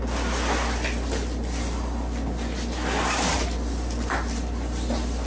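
Large cardboard box being shifted and scraped along as it is walked across the floor, with a short knock about four seconds in, over a steady low hum.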